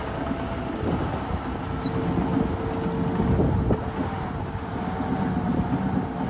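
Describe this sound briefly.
Komatsu D51PXi crawler dozer working under load: the diesel engine runs hard while its steel tracks clank and rattle as the blade pushes dirt.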